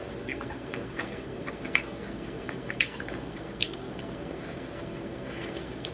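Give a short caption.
A person eating seafood papaya salad at close range: chewing and biting, with frequent small crunching clicks.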